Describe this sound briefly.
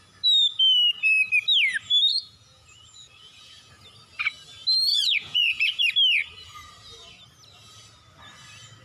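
Oriental magpie-robin (kacer) singing.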